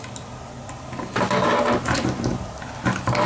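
Plastic K'nex pieces clicking and rattling as they are handled and fitted onto the build, in two short spells of clatter: one about one and a half seconds in and one near the end.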